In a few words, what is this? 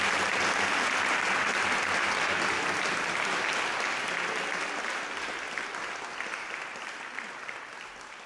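applause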